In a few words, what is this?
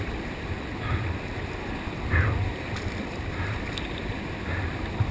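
kayak paddle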